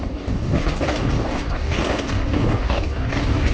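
Mountain bike riding fast down a dirt trail: the tyres rumble over the dirt and the bike rattles and clatters over bumps. The noise gets louder about half a second in and then holds steady.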